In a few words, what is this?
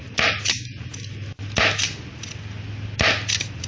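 toy gun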